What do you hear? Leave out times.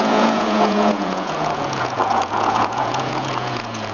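A 1.3-litre Lada engine heard from inside the cabin, revving hard through acceleration, lifts and gear changes.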